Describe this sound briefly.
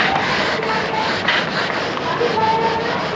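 A duster rubbing across a whiteboard, wiping off marker writing, with a few brief faint squeaks.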